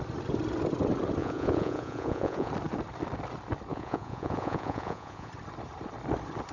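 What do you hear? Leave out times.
Motorcycle engine running at a low steady speed with wind and road noise, heard from on the bike itself.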